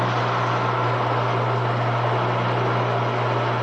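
Countertop blender running steadily, its motor whirring as it beats a thick batter of grated cassava, milk, coconut milk, butter and eggs.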